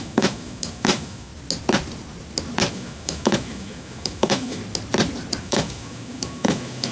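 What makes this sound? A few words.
punch needle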